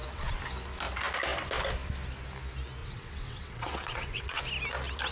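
Plastic toy vehicles being handled and set down on artificial grass: a scattered series of light clicks and knocks, over a steady low hum.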